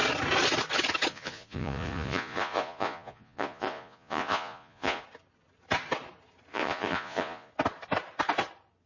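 A car tyre rolling onto a plastic toy motorcycle, crackling and crunching for about two seconds. Then a long string of sharp pops, singly and in quick clusters, as the tyre bursts a row of twisted balloon animals segment by segment.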